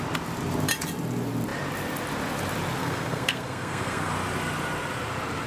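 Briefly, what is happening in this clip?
A few sharp clinks and scrapes of metal and wooden spatulas working a roti on a flat round griddle, over a steady background noise.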